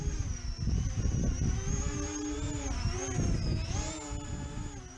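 Convergence VTOL model aircraft hovering in tricopter mode: its electric motors and propellers whine, the pitch wavering up and down with a dip and a rise about three to four seconds in. Wind buffets the microphone with a heavy low rumble.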